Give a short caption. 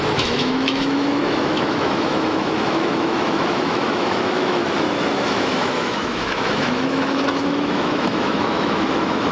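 Rear-loader garbage truck's diesel engine running, with carts knocking against the steel hopper a few times.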